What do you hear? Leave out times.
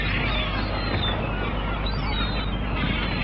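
A flock of gulls calling, many short cries overlapping.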